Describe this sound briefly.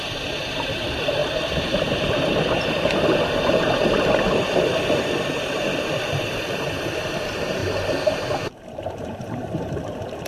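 Scuba diving heard underwater: a diver's regulator breathing.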